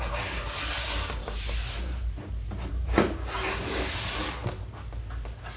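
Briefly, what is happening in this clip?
Built Lego model being handled, slid and lifted off a wooden tabletop: plastic scraping and rubbing on wood in two stretches.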